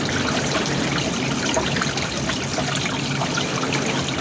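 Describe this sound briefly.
Small stepped stone waterfall trickling and splashing steadily into a garden koi pond.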